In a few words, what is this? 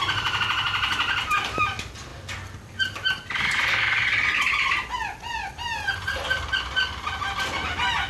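canary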